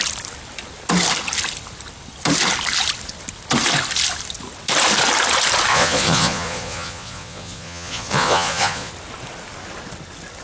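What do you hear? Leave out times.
Thin pond ice being broken at the water's edge.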